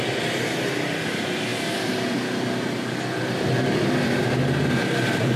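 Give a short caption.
A 4x4 SUV's engine revving hard as it spins its wheels round in circles on wet grass.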